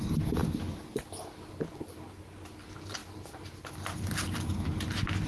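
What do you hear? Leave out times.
Wet cat food pouch crinkling and tearing as it is handled, opened and squeezed out over a bowl.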